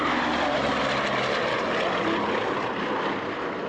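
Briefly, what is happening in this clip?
Bristol Blenheim bomber's two Bristol Mercury radial engines running loud and steady in a low flypast.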